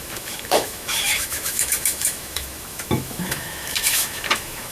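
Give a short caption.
Scattered small clicks and taps of objects handled on a wooden table.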